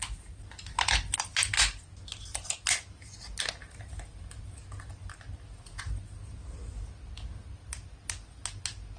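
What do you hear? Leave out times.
Plastic shell of a Logitech Z906 remote control being snapped back together.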